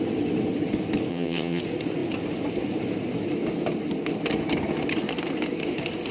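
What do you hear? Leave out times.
Ride-on miniature railroad train rolling along its track, heard from aboard a riding car.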